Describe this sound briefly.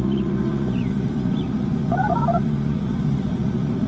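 Radio alerting tones.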